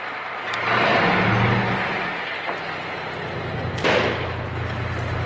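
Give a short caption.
Heavy gunfire echoing among buildings.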